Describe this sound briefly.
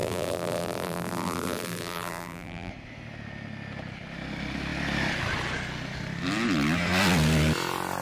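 Motorcycle engines revving hard, their pitch climbing and dropping again and again as the bikes accelerate, shift and pass.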